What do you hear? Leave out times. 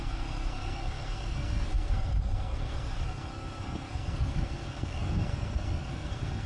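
Off-road motorcycle engine running steadily while riding along at an even speed, with heavy, uneven wind rumble on the microphone.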